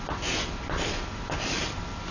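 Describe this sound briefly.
Pen writing on paper close to the microphone: soft, faint scratching strokes with scattered sharp clicks.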